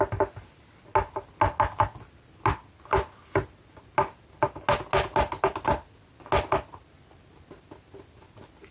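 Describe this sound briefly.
A paint-loaded foam sponge dabbed and tapped repeatedly onto a phone case lying on a tabletop, making quick knocks.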